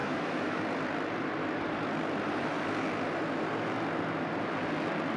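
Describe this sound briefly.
A pack of racing go-karts running at race speed, their small engines buzzing together in one continuous drone that swells and eases as karts pass close by, echoing through a large indoor hall.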